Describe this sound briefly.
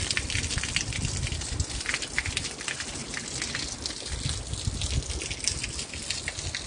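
Water running from a stone spout in a wall and splashing into the channel below, a steady trickling hiss with many small drips from the rain.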